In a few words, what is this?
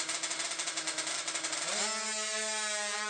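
motorcycle engine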